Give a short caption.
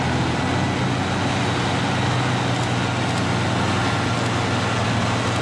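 International Harvester farm tractor's engine running hard under full load as it drags a weight-transfer pulling sled, holding a steady, even pitch throughout.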